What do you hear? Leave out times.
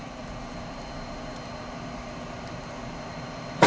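Hydraulic puffed rice cake machine popping a batch of three rectangular rice cakes.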